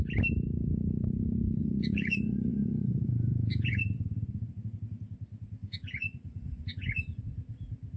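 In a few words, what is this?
bulbul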